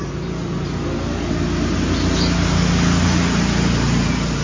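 Motor vehicle engine humming steadily, growing louder toward the middle and then fading a little.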